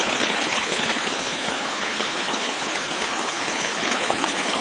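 Heavy rain and fast-flowing floodwater making a steady, unbroken hiss.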